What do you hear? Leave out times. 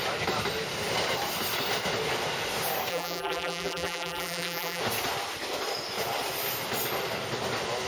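JR West electric commuter train running past close by as it pulls into the station, a steady rolling rumble with wheels clacking over the rail joints.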